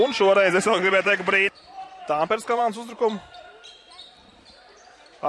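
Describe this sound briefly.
A TV basketball commentator talking over live game sound, with a basketball bouncing on the hardwood court.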